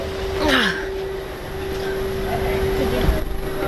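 Steady hum and low rumble inside an airliner cabin, with a brief falling vocal sound about a second in and a couple of low thumps near the end.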